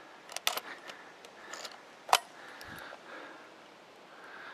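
Handling noise: a few sharp clicks and light metallic rattles, the loudest a little over two seconds in, with soft rustling between them.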